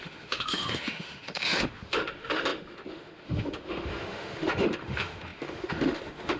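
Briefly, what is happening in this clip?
Irregular metallic clattering and knocking as the metal panels of a folding wood stove are taken apart and handled for packing.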